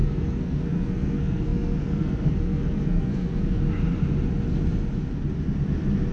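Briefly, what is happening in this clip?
Cabin noise of a Boeing 787 Dreamliner taxiing: a steady low rumble with the hum of its Rolls-Royce Trent 1000 engines.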